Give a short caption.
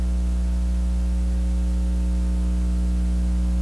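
Steady electrical mains hum with a layer of hiss, unchanging and with nothing else over it: the blank soundtrack under a silent film.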